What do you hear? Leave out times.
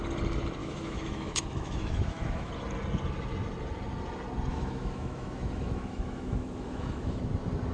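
Wind buffeting the microphone, an uneven low rumble.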